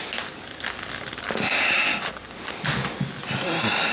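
A person's faint breathing through the nose, with a few small handling clicks.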